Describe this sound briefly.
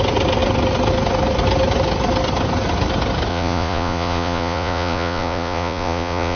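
Tractor diesel engine running steadily, driving a rear-mounted branch-cutting machine.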